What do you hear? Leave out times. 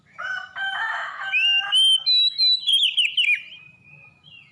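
Oriental magpie-robin singing.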